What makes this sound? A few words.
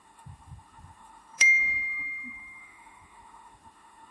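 ding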